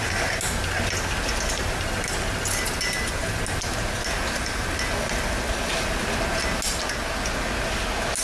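Scattered light metallic clicks and ticks from a feeler gauge working a new piston's lip seal into a Chrysler 62TE transmission's input clutch drum, held down under a press. A low steady hum runs underneath.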